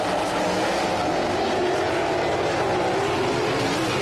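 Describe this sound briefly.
A pack of winged dirt-track sprint cars racing, their V8 engines running at high revs in many overlapping tones that rise and fall as the cars go through the turns.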